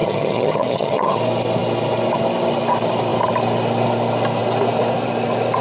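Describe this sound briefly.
Underwater ambience picked up through a camera's waterproof housing on the sea floor.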